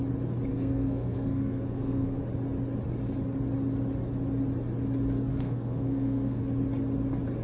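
Steady low room hum with a higher tone that comes and goes, and one short tick near the end.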